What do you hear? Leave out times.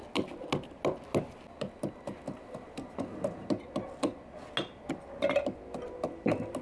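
Plastic pestle pounding in a plastic mortar bowl.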